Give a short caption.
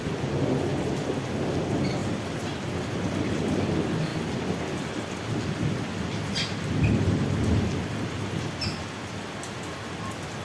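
Thunder rumbling over steady rain.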